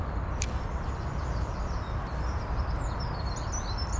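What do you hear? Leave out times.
Steady rush of river water.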